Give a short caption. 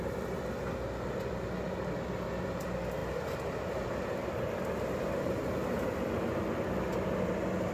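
JCB backhoe loader's diesel engine running steadily under load as the machine works the dirt road with its front loader bucket, a constant engine hum.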